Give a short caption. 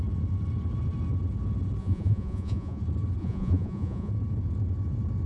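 Airliner's engines heard from inside the cabin during the takeoff roll.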